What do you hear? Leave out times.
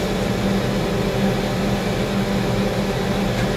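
Steady machine hum inside a crane cab: an even drone with a few constant tones that does not change.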